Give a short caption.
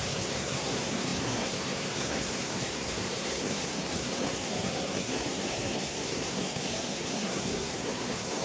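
Mountain stream rushing over rocks and pouring through small cascades between boulders: a steady, even rush of water.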